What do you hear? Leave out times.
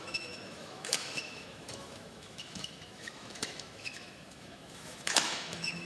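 Badminton rally.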